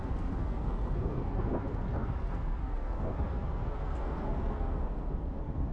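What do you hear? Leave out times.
Steady road noise of a car being driven, with tyre and engine rumble.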